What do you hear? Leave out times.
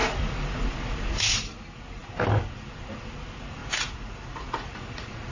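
Handling noises from a thin LED light-strip circuit board being worked by hand on a rubber bench mat.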